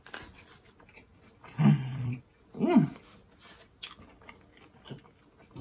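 Close-miked chewing of a mouthful of sandwich, with small wet mouth clicks throughout. Two closed-mouth hums of enjoyment come about one and a half and two and a half seconds in, the second rising and falling in pitch.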